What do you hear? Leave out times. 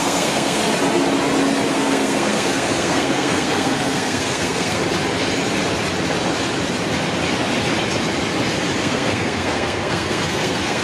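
Nathan K5H five-chime air horn on a GE C40-8 diesel locomotive sounding the grade-crossing signal: long, long, short, long.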